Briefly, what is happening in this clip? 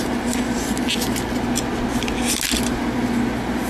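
Plastic clicks and snaps of a BeastBox-style transforming action figure as its joints and parts are handled and transformed, in irregular runs of small ticks with a few louder snaps scattered through, over a steady low hum.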